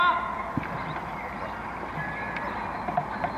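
A football player's short shout on the pitch just after the start, then a couple of brief knocks of the ball being kicked, the second about three seconds in.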